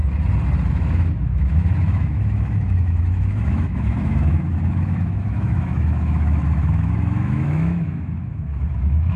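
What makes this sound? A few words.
vehicle engine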